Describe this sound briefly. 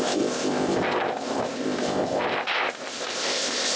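Wind buffeting the microphone over the running engine of a watercraft and rushing water.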